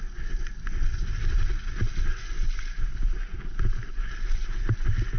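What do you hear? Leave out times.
Graziella folding city bike rattling and rumbling as it rides fast down a wet, muddy dirt trail, with frequent knocks from the bumps and wind on the microphone.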